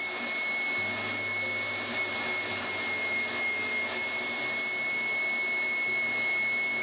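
Vacuum cleaner running steadily, a rush of air with a high whine, its nozzle worked over a vinyl car bench seat.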